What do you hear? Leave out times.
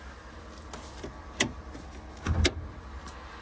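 A 5.3-litre V8 idling with a steady low hum.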